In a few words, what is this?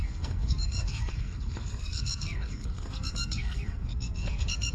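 animal call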